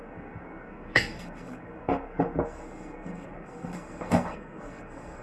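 Wire cutter snipping off the excess of a 21-gauge stainless steel orthodontic wire, with a sharp click about a second in. Several smaller clicks and a second sharp click follow as the metal hand tools are handled.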